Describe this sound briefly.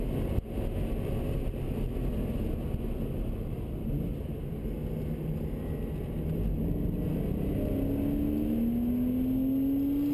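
A car engine heard from inside the cabin at track speed, its pitch climbing and dropping back several times as it accelerates through the gears, over steady wind and tyre noise.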